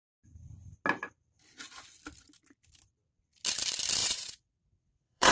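Roasted coffee beans poured into the glass hopper of an electric coffee grinder, rattling and clinking against the glass, after a few earlier clicks and rattles. Then the loudest sound: a steady rushing noise with a low hum for over a second, cutting off sharply, which fits the grinder's motor running.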